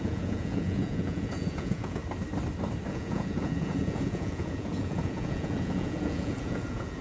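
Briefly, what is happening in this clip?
An Amtrak passenger train passing, led by two diesel-electric locomotives.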